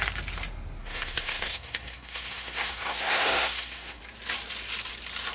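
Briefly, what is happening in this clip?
Aluminium foil being unwrapped and crumpled off a double-wrapped burrito: loud, irregular crinkling and rustling in uneven bursts.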